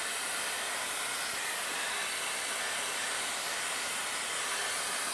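Vacuum running steadily, its nozzle sucking up rubber buffing dust from inside a tire; an even, unchanging noise.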